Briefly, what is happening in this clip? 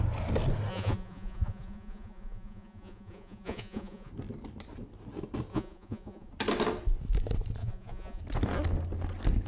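Cardboard shipping box being cut and opened by hand.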